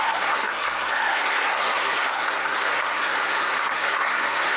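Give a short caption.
Audience applauding steadily: many hands clapping together, with a few faint voices calling out over it.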